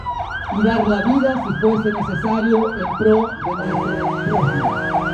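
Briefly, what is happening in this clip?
Emergency vehicle siren.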